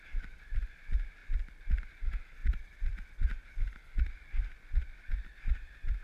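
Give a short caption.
A runner's footfalls.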